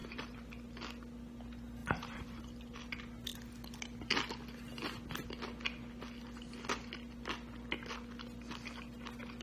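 A person chewing a mouthful of crisp tostada topped with fish ceviche. There are faint crunches and mouth clicks every half second to a second, with a louder crunch near the end, over a low steady hum.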